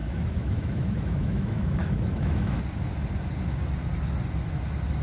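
Low, steady rumble of wind buffeting the microphone, with no distinct impact standing out.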